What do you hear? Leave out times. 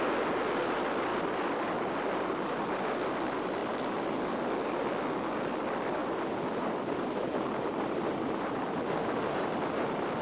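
Off-road motorcycle engines running and revving under a steady rushing noise.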